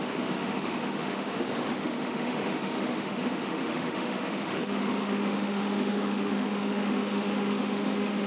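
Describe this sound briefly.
Diesel engine of an MSRTC bus running under way, heard from inside the cab over steady road noise.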